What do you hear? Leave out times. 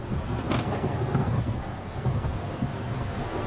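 Wild Mouse roller coaster car rolling along its steel track, a loud continuous rumble and rattle with sharp clacks now and then as the wheels run over rail joints and curves.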